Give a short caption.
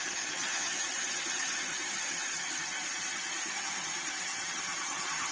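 Cordless drill running steadily with a glass hole saw grinding its way into the wall of a glass jar, the cut kept wet with water.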